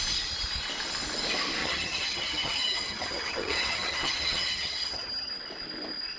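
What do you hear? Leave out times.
Diesel railcar passing close by on the track, a loud rumbling run of wheels and running gear with steady high squealing tones over it.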